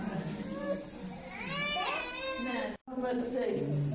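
A baby's high-pitched vocalising, with rising and falling coos or whimpers, over women's quiet talk. The sound drops out abruptly for a moment about three seconds in.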